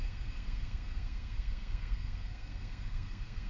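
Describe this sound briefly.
Steady low rumble of the camera-carrying vehicle driving slowly over grass, wavering in level.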